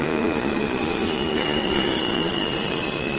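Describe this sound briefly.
Subway train running through an underground station: a steady, loud rumble of wheels on rail.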